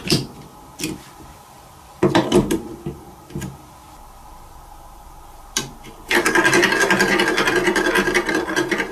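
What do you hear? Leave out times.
A few sharp clicks as plastic block-coaster track pieces are snapped into place.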